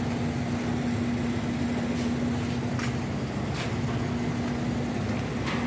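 Boom truck engine running steadily, with a few light knocks in the second half.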